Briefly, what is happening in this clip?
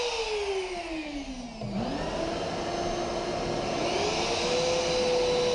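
Compact router cutting a scarf joint in plywood, with a shop vacuum running steadily on its dust hose.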